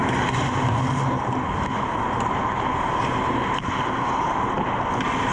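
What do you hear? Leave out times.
Steady hum and hiss of an indoor ice rink during play, with skate blades scraping the ice and a few sharp knocks.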